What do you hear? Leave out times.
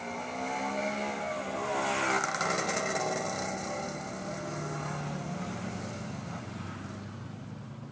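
Motorcycle engines running in the street.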